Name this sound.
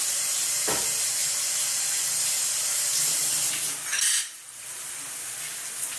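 frying pan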